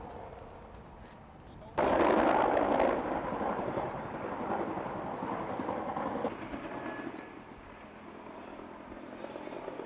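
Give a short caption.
Indistinct low voices over steady outdoor background noise.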